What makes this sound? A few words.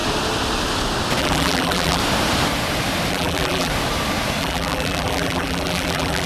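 river rapids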